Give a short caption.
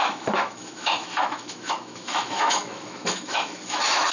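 Kitchen clatter: dishes and utensils knocking and clinking in a run of short, uneven clicks.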